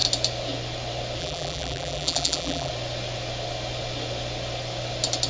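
Computer mouse button double-clicking three times, about two and a half to three seconds apart, each a quick cluster of sharp clicks, as folders are opened one after another. A steady low hum runs underneath.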